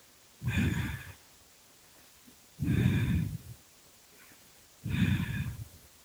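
A woman's breathing picked up by her close microphone: three soft breaths about two seconds apart, each lasting under a second.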